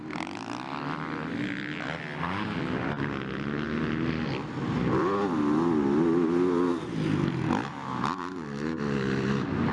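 Several racing dirt-bike engines revving up and down and overlapping as the bikes ride the track, their pitch rising and falling, with the loudest passes about halfway through and near the end.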